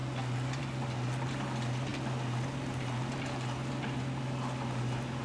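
Bobcat E32 mini excavator's diesel engine running with a steady drone while the machine works and turns on its tracks.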